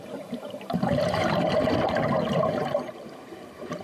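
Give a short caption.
Scuba regulator breathing heard underwater.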